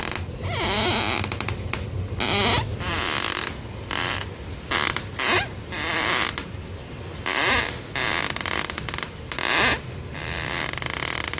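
Floorboards squeaking and creaking in a string of separate creaks, some drawn out with a pitch that bends up and down, others a fast run of tiny clicks.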